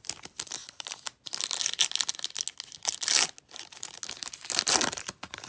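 Foil wrapper of a Yu-Gi-Oh! Speed Duel booster pack being crinkled and torn open by hand, a run of crackles and rips that is loudest from about one and a half to three and a half seconds in and again about five seconds in.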